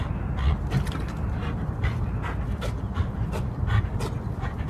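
American Staffordshire terrier panting hard while gripping a rubber ring toy in its jaws, in quick, irregular breaths about three a second.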